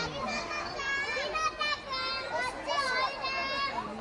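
Young children talking and calling out in high voices, one over another.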